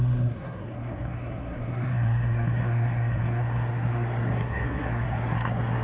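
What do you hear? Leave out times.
Diesel engine of a loaded Pacific cab-over logging truck pulling steadily as it approaches, with tyre and road noise.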